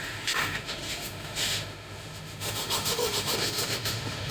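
A knife sawing and rasping through the flesh inside the opened belly of a large blackspotted croaker as the swim bladder is cut out. There is one sharp click about half a second in, and quick rasping strokes from a little past halfway.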